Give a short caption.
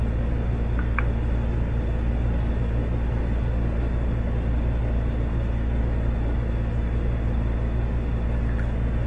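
Steady low hum with an even hiss above it, unchanging throughout.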